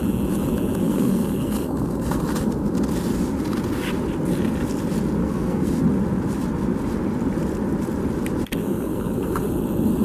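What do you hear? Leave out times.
Steady low outdoor background noise with no distinct calls or events.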